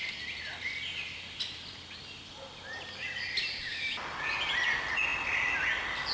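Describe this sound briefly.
Small forest birds singing and calling: many short chirps and trilled phrases from several birds, overlapping.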